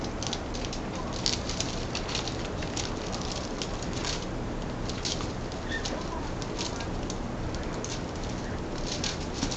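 Blue-fronted Amazon parrot preening: faint, irregular soft clicks and rustles as its beak works through its feathers, with one short squeak near the end.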